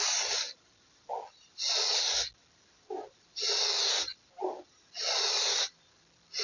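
Kinetic sand being crushed and scooped with a metal ball-ended tool: five faint, soft crumbling hisses, each lasting under a second, about every one and a half seconds, with small ticks between them.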